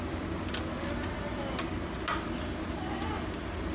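Stand mixer being handled to lift its paddle out of thick cookie dough: a low steady hum with a few light clicks, and one sharper click a little over two seconds in.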